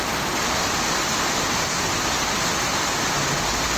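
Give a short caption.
Heavy rain pouring down onto wet paving and puddles: a steady, even hiss of downpour.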